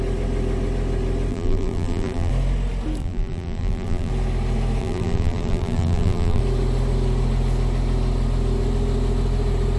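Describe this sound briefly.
Scania R truck's diesel engine running steadily, driving the loader crane's hydraulics while the crane boom is moved.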